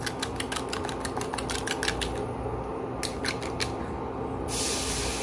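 Plastic spoon beating egg in a small glass bowl, clicking quickly against the glass at about eight clicks a second, with a few more clicks a little later. About four and a half seconds in, a steady hiss starts as the beaten egg goes into the hot oiled pan and sizzles.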